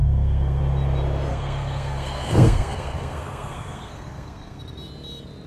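Low steady rumble that starts abruptly and slowly fades, with a loud whoosh peaking a little under two and a half seconds in.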